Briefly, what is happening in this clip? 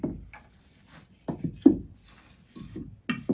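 Wooden puzzle pieces clacking and knocking together as they are picked up, turned over and set down.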